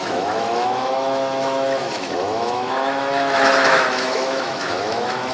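An engine running with a steady drone, its pitch wavering slightly up and down, with a brief hiss about three and a half seconds in.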